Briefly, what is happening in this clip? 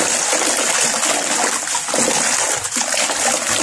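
Hands swishing and splashing through water thick with wet sand-cement in a plastic tub, in repeated bursts with quieter spells between.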